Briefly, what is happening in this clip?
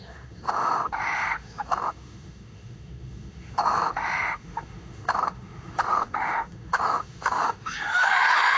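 Chickens calling.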